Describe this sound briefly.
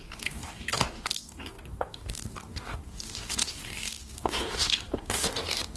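Close-miked eating: crunchy bites of food and chewing, a steady run of irregular crackling clicks.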